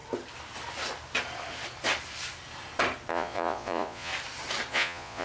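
Sharp knocks from a yearling filly's hooves during a hoof trim, scattered at first, then four loud ones in quick succession about halfway through.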